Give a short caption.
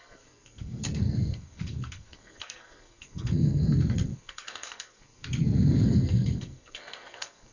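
Typing on a computer keyboard, irregular bursts of key clicks.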